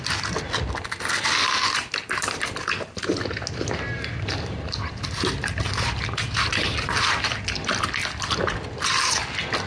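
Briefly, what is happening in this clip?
Chocolate Labrador biting and chewing a hand-held watermelon wedge: wet crunching of the juicy flesh in irregular bursts of bites.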